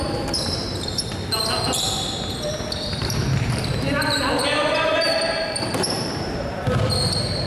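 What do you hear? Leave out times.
Indoor basketball play in a sports hall: a basketball bouncing on the wooden court, sneakers squeaking in short high chirps, and players calling out.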